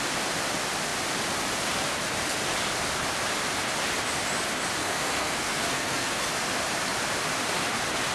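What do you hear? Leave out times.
Steady, even rushing of a nearby waterfall, unbroken throughout, with a couple of faint high chirps over it.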